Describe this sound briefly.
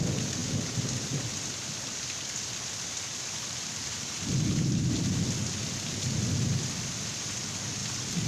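Thunderstorm: heavy rain falling in a steady hiss, with several rolls of thunder.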